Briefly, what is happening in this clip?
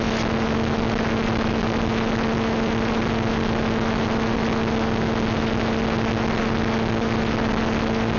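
Steady hiss with a constant low two-tone hum from the audio channel of an analog FPV video downlink, as recorded at the ground station.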